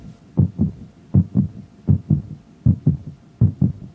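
Recorded heartbeat: steady paired lub-dub thumps, about 80 beats a minute.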